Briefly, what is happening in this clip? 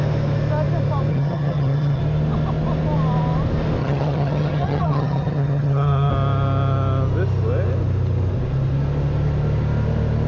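Kawasaki Teryx4 side-by-side's V-twin engine running steadily as it drives along a dirt trail.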